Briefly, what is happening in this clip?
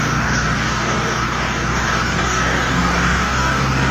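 Air-cooled Deutz diesel engine of an Otokar M-2000 bus, heard loud from inside the bus as it runs. Its note steps up and down several times.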